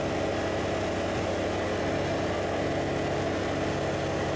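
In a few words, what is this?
engine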